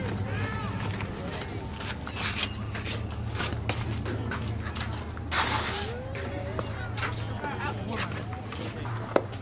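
Outdoor ambience of a youth baseball practice: faint distant voices of players and coaches, footsteps and scuffs on infield dirt, and scattered sharp clicks over a steady low hum. A short rushing scrape comes about five and a half seconds in, and a sharp click comes near the end.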